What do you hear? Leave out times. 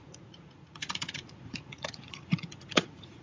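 Typing on a computer keyboard: scattered keystroke clicks.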